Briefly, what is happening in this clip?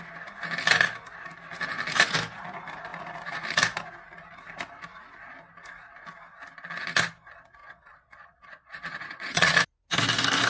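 Marbles rolling around the clear plastic funnel bowls of a marble run, a steady rolling rattle with frequent clicks as they knock together and drop into the centre tubes.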